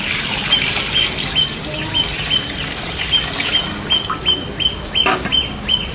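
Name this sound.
bird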